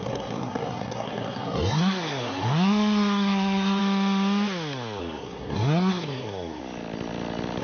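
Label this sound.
chainsaw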